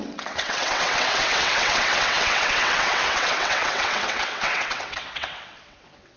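Audience applauding, starting just under half a second in with a brief cheer, holding steady and dying away about five and a half seconds in.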